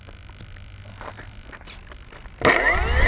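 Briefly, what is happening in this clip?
Scattered light clicks and ticks over a low steady hiss.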